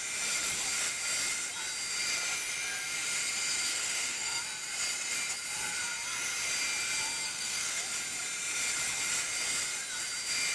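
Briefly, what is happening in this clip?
CNC router spindle with a quarter-inch upcut bit running and cutting a profile through a wooden board.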